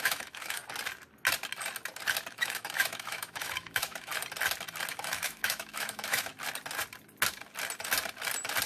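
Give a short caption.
Ammunition belt-loading machine clicking and clacking rapidly as it works rifle cartridges into metal belt links.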